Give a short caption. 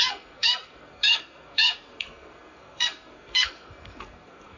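Beagle puppy yipping at its ball.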